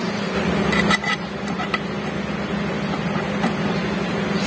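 Metal grinder plates and the stainless cover of an electric meat grinder clinking as they are handled and fitted: several sharp clinks, a cluster about a second in and a couple more later, over a steady motor hum.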